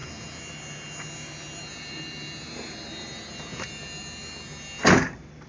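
Car door slammed shut about five seconds in, the loudest sound, over the steady idle of a 1975 Chevrolet Caprice's 350 V8. A high steady buzz cuts off as the door shuts.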